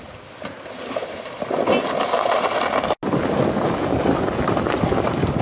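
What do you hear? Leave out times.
Footsteps crunching in snow and a loaded sled dragging over snow and ice, with wind on the microphone.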